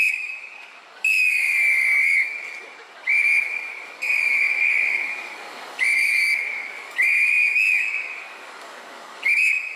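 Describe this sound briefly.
A hand-blown whistle sounding in a string of about a dozen short, shrill blasts.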